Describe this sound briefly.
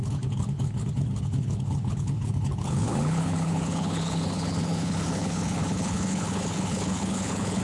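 Fox-body Ford Mustang drag car's engine.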